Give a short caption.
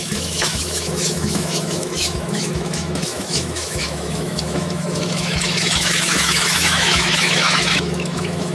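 Butter and sugar sizzling in a hot nonstick frying pan while being stirred into caramel sauce.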